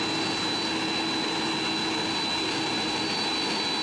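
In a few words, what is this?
jet engine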